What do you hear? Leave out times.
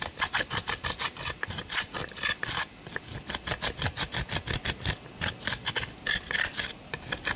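Metal-tipped tool scratching pressed eyeshadow out of the pans of a makeup palette in quick, dry strokes.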